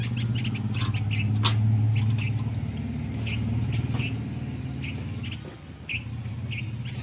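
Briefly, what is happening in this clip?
Hand milking a cow.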